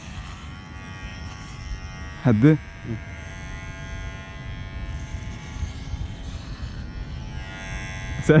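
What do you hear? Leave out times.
Cordless electric hair clippers running with a steady buzz while shaving hair close on the side of a head.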